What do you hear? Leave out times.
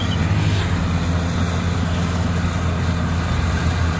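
Caterpillar D6R crawler bulldozer's diesel engine running under load as it pushes dirt, a steady low drone.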